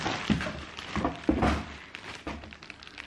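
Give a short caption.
Handling and unpacking a parcel of trainers: scattered knocks and clunks of cardboard and shoe boxes being moved.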